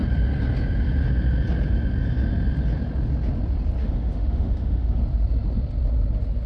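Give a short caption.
Docklands Light Railway train running over the elevated viaduct: a steady low rumble.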